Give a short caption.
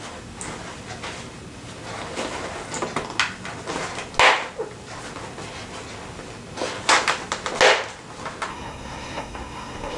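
Handling noises from a motorcycle helmet being worked on by hand: soft rustles and small knocks.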